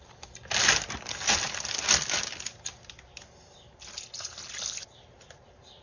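Plastic zip-top bag crinkling and rustling while red wine is poured from a measuring cup into it over cubed raw beef. The crinkling is densest and loudest in the first half, with softer rustles and liquid sounds later.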